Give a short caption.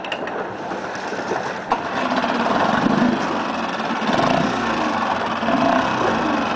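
Nissan Marine 3.5 hp four-stroke outboard running, the boat's small single motor chugging steadily.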